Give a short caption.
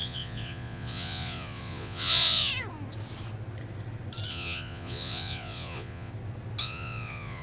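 Foster kittens mewing repeatedly: about a dozen high-pitched cries, each falling in pitch, several overlapping at times.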